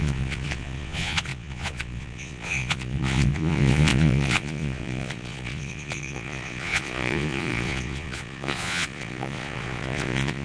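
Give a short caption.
Sandpaper on a hand block rubbed over body filler on a truck's steel cab door: irregular scratching strokes, with the panel giving a low rumble on the heavier strokes.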